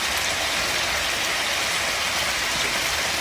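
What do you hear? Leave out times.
Scallops searing in a hot pan, giving a steady sizzle as they start to brown and form a crust.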